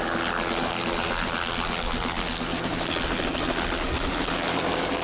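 Light turbine helicopter lifting off and climbing low overhead: a steady engine tone under the rapid beat of the main rotor blades.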